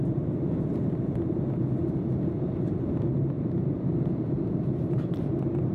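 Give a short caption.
Steady airliner cabin noise: a continuous rumble of jet engines and airflow heard from inside the plane, with a few faint ticks.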